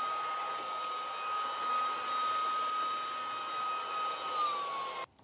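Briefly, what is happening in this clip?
Sun Joe SBJ601E electric leaf blower, driving air through a gutter-cleaning tube extension. Its motor whine winds down.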